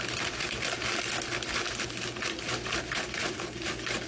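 Plastic snack-chip bag crinkling as it is handled close to the microphone: a quick, irregular crackle of many small clicks.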